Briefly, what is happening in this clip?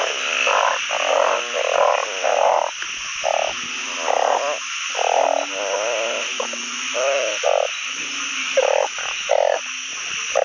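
A dense chorus of frogs calling, narrow-mouthed frogs (อึ่ง) among them: many short croaks repeating and overlapping over a continuous high-pitched trill.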